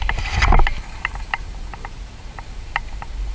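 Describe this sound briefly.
KTM dirt bike rolling over loose coal-waste gravel, with many sharp clicks and knocks from stones and the bike rattling, over a steady low rumble.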